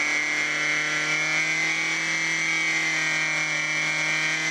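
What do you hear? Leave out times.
Cox .049 model engine converted to diesel running (compression-ignition with an aluminium compression disc), turning a small DC motor as a generator. It runs steadily at high speed.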